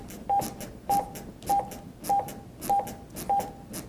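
AED trainer's CPR metronome prompt: a short beep repeating evenly, a little under twice a second (about 100 a minute), pacing chest compressions. Faint clicks of compressions on a CPR manikin come in between.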